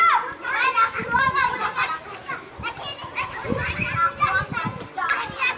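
Children playing, many young voices calling and chattering over one another.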